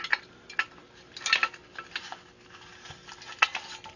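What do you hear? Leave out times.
Irregular metallic clinks, scrapes and rattles of an old brass electric lamp being handled and taken apart by hand, with a small wrench worked on the nut at its top.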